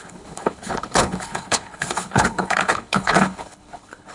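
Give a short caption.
Plastic dash trim panel around a first-generation Ford Focus headlight switch being lifted off: a run of sharp clicks and knocks as the panel is worked free.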